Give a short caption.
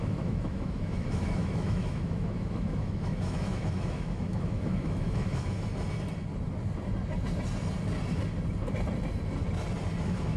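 Covered grain hopper cars of a freight train rolling past at steady speed: a loud, steady rumble of steel wheels on rail with a regular clickety-clack of wheel sets crossing rail joints.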